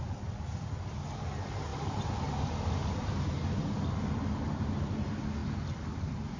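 Steady low rumble of a passing motor vehicle, swelling towards the middle and easing off.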